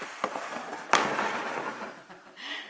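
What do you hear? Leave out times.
Two sharp knocks.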